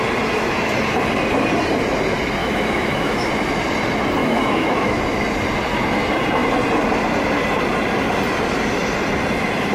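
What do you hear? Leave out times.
Freight wagons rolling past at close range: a steady, loud rush of steel wheels on rail, with a faint high-pitched wheel squeal running through it.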